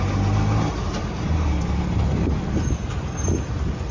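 A heavy motor vehicle's engine running with a low steady hum, strongest in the first second, over street traffic noise.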